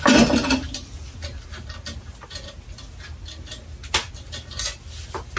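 Light metal clicks and ticks from fitting a cutter into the end of a steel hollowing bar, with two louder clinks at the start and a few sharper clicks near the end.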